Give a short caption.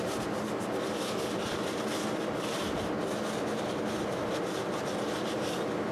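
Paper towels rubbing and scrubbing over a cast-iron engine cylinder block as it is wiped dry, in irregular scratchy strokes, over a steady background hum.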